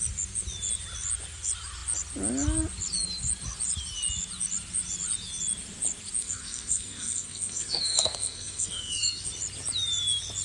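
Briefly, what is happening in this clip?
Small birds calling outdoors: short high chirps that each fall slightly in pitch, scattered irregularly, over a continuous very high, fast-pulsing trill.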